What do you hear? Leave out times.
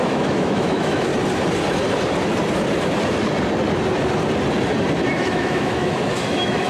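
Freight cars of a CSX mixed freight train rolling past: steel wheels on the rails give a loud, steady rumble and clatter.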